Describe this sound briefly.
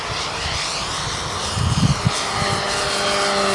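Electric RC aerobatic plane's brushless outrunner motor spinning a 15x8 APC propeller: a steady whine that grows louder as the plane comes in low.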